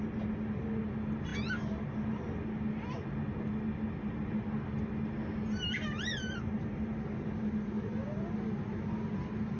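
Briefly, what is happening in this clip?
Steady low hum of a Saab 340B+ turboprop cabin on the ground.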